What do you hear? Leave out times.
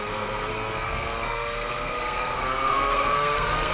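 Go-kart engine running on track, heard from a helmet camera.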